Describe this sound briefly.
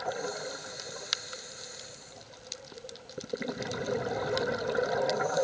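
Scuba diver breathing through a regulator underwater.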